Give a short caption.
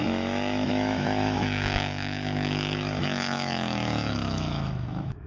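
Harley-Davidson touring bagger's V-twin engine revving hard and easing off again and again, its pitch rising and falling as the bike is lifted into a wheelie.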